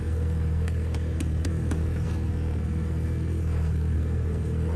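Ski-Doo race snowmobile engine idling steadily, with a few sharp clicks about one to two seconds in.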